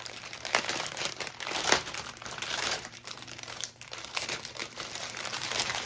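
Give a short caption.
Clear plastic wrapping around a bundle of diamond-painting drill bags crinkling and crackling as hands squeeze and turn it, in irregular bursts of rustle.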